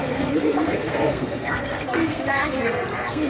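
Indistinct chatter of several people talking at once, no single voice clear.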